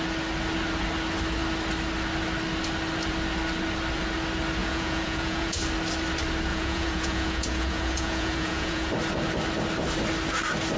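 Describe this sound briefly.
Steady machine hum with a constant tone throughout, under light clicks and rubbing as a leather liner is worked into a steel helmet shell; one sharper click stands out late on.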